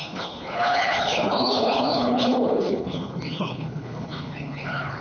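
Small birds chirping over and over in short, high notes. A broad rushing noise swells about half a second in, is the loudest sound for a couple of seconds, then fades.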